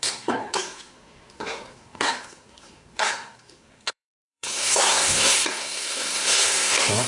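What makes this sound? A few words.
stirring spoon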